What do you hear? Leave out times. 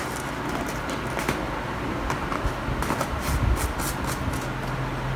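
Light clicks and rattles of a small plastic salt shaker being handled and its cap twisted open.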